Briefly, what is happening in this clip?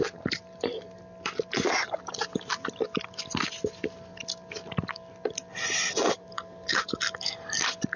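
Close-miked chewing and crunching of food, a quick, irregular run of sharp crunches and wet mouth sounds, over a faint steady hum.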